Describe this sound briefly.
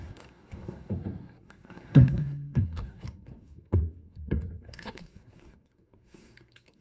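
Plastic zip-top bag crinkling and rustling as it is handled and held open.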